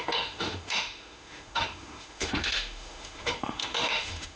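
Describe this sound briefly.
Open-end wrench working a fitting on the air compressor's pressure switch manifold: metal clinks and scrapes in several short runs.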